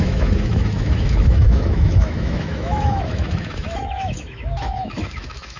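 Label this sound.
dove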